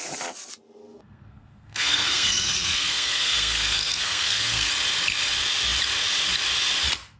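Ryobi cordless drill driver boring holes through a dinghy's transom panel: a short burst of drilling that stops about half a second in, then after a brief pause a steady run of about five seconds that cuts off sharply.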